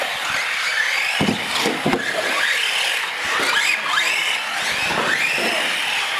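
Several radio-controlled model UTVs racing at once: their electric motors whine, gliding up and down in pitch as they speed up and slow down, with a few knocks as the cars bump about one and a half seconds in.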